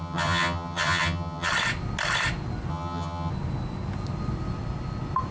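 Tablet camera app's simulated shutter sound, played four times in quick succession through the Xiaomi Mi Pad's speaker as photos are taken. A single short click comes near the end.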